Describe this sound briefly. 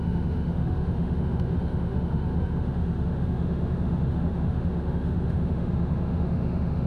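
A city bus's engine running with a steady low hum, heard from inside the passenger cabin.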